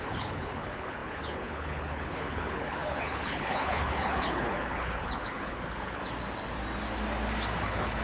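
Steady outdoor background hiss and low rumble, with scattered short, faint bird chirps.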